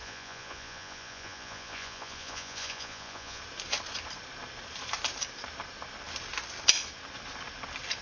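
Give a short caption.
Ramyeon boiling in a stainless steel saucepan over a gas flame, a steady hiss.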